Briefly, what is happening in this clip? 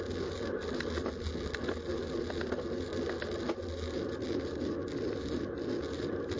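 Steady loud rush of wind on the microphone, mixed with tyre and drivetrain noise from a road bicycle racing at speed, with scattered small clicks and rattles.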